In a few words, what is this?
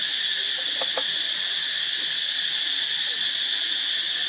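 insects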